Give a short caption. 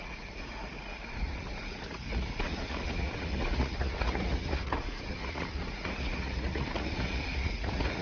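Mountain bike descending a rough trail.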